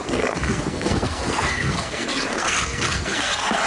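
Ice skate blades gliding and scraping on rink ice: a steady rough hiss broken by many short scrapes, over a low rumble.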